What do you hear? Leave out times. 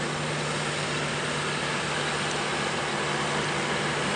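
Vintage tractor engine running steadily under heavy load as it drags a weight-transfer pulling sled. It grows slowly louder as the tractor comes closer.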